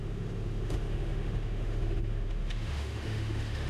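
Kubota RTV-X1100C's three-cylinder diesel engine running at low speed as the utility vehicle creeps forward. Its note changes about a second in and again near three seconds in, with a single sharp knock about a second in.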